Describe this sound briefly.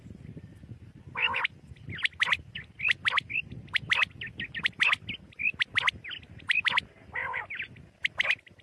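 Desi quail calling.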